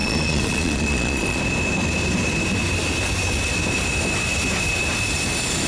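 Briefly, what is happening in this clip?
Freight train's hopper and gondola cars rolling past: a steady rumble of steel wheels on rail, overlaid with thin high-pitched wheel squeal tones.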